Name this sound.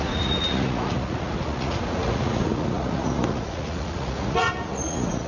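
traffic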